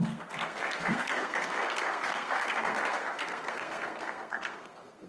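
Audience applauding, a dense clapping that dies away about four and a half seconds in.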